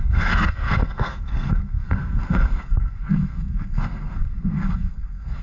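Footsteps swishing through grass and dry leaves at a walking pace, about two steps a second, over a low rumble of wind on the microphone.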